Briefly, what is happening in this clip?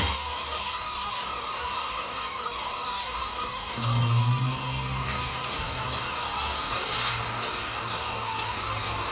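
Radio-controlled Mercedes-Benz Arocs model truck driving.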